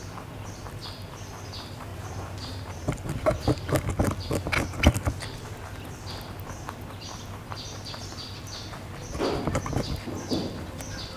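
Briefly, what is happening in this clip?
A rabbit chewing raw cauliflower close to the microphone: bursts of rapid, crisp crunching bites separated by short pauses.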